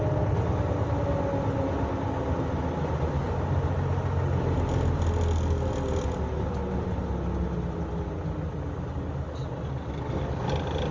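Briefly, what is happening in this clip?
Nissan Diesel 7E city bus's diesel engine and drivetrain heard from the cabin floor while under way, the engine pitch rising and falling.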